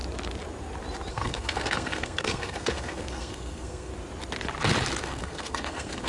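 Ibex hooves knocking and clattering on rock: scattered, irregular sharp clicks, the loudest about four and a half seconds in.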